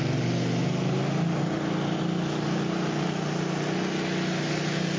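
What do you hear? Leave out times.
Competition pulling tractor's engine at full throttle.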